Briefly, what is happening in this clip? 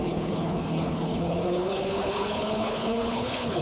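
Carbureted short-track race car engine heard from inside the cockpit at racing speed, its note rising and falling again and again as the car laps.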